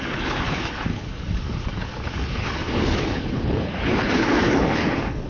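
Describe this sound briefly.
Wind rushing over the microphone on a descent down a snow run.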